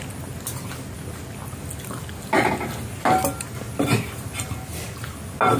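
Stainless steel plate clinking and scraping as rice is mixed and scooped up by hand: four short knocks in the second half, the loudest near the end, some with a brief metallic ring.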